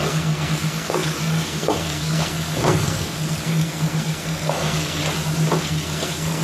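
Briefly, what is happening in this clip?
Prawns sizzling as they fry in a spice paste in a non-stick wok, stirred with a spatula that scrapes the pan several times.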